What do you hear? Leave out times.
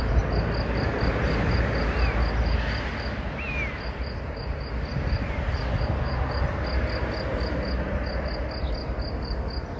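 A cricket chirping in a fast, even series of high pulses, over low wind rumble on the microphone.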